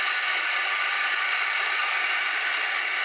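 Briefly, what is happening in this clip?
Benchtop milling machine running with a slitting saw.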